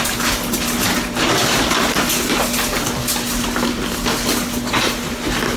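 Chewing a mouthful of candy apple, the hard candy coating and green apple crunching in irregular crisp clicks and crackles, loudest about one and a half seconds in. A steady low hum runs underneath.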